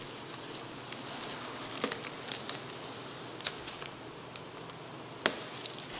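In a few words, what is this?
masking tape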